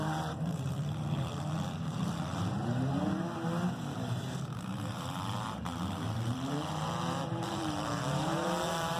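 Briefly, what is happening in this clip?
Several demolition derby cars' engines running hard together, revving up and down again and again over a steady engine din.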